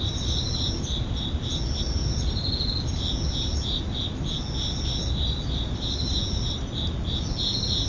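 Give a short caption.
Japanese autumn insects singing together.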